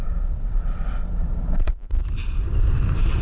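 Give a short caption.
Mountain bike ridden fast down a dirt trail: wind rushing on the microphone and tyres rumbling and clattering over the ground. A few brief whoops come through.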